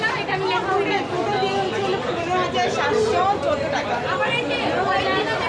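Overlapping chatter: several people standing close together, all talking at once so that no single voice stands out.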